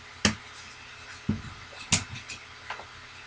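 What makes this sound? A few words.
plastic toy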